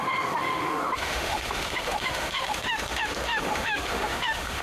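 Eurasian coots calling: a quick series of short, sharp calls sliding down in pitch, about three a second, starting about a second in, with water splashing as two coots fight on the surface.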